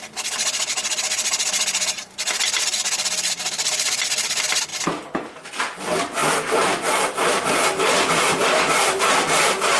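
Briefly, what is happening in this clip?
A freshly sharpened four-teeth-per-inch Peugeot rip saw ripping along the grain of thick mahogany, rasping through the wood.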